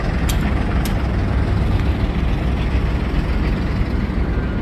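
Heavy truck's diesel engine idling with a steady low rumble, with two faint clicks in the first second.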